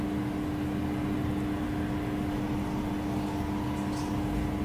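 A steady low hum with one constant tone over a faint hiss, like an appliance or electrical hum in the room. A faint brief rustle about four seconds in, as hands work through hair.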